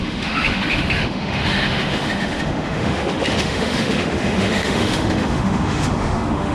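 Steady wind noise on the microphone over lapping water, with a few faint clicks near the start as a baitcasting reel is wound in.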